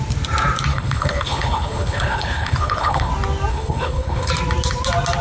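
Light clicks and taps of a vape box mod and its tank being handled, with a quick run of sharper clicks about four and a half seconds in.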